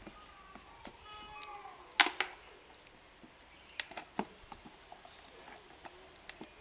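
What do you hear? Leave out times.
Several sharp clicks and taps.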